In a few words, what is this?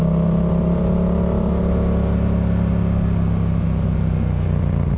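motorcycle engine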